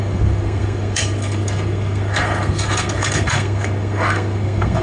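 Makeup containers being handled on a table: a sharp click about a second in, then a run of small clicks and rattles, over a steady low hum.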